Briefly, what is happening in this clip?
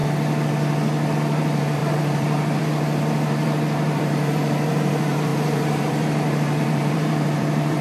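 New Holland tractor's diesel engine running steadily under load while pulling a plough, heard from inside the cab as a constant low drone that holds the same pitch throughout.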